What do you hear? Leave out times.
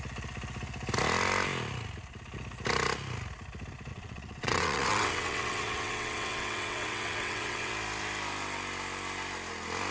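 Yamaha YZ450F's single-cylinder four-stroke engine doing a stationary burnout, spinning the rear tyre against a board. After idling and a few short revs.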